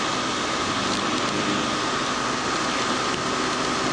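CNC milling machine cutting a finishing pass on impeller blades with a radiused end mill: a steady machining noise with a faint high whine held throughout.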